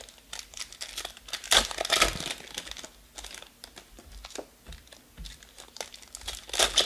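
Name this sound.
card pack wrapper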